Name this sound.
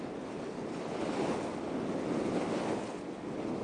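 sea waves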